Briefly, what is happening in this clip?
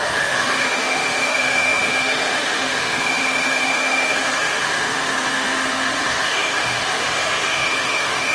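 Hand-held hair dryer blowing steadily, with a thin high whine over the rush of air.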